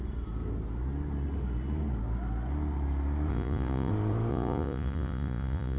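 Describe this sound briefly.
Superbike engine accelerating through the gears.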